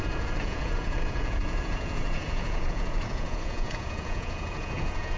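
Loud, steady low rumble of a car driving, with engine and road noise heard inside the cabin through a dashcam's microphone.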